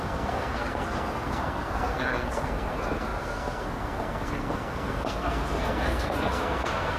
brüsseler platz - autumn
brüsseler platz, autumn, cold, almost freezing, people pass quickly, steps, summer's gone